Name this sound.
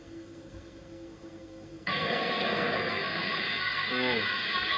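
insects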